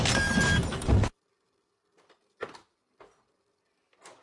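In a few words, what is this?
crash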